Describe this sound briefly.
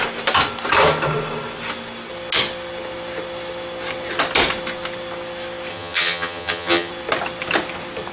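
Irregular clicks and knocks of a hard drive in a metal 3.5-to-5.25-inch adapter bracket being slid into a PC case's optical bay and clipped in with the bay's tool-less locks.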